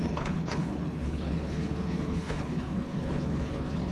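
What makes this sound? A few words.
mini excavator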